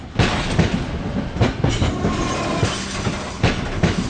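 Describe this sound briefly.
Train running on rails, its wheels clattering over the joints in an uneven rhythm.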